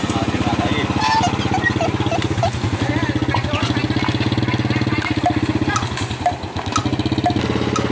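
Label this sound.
motorcycle engine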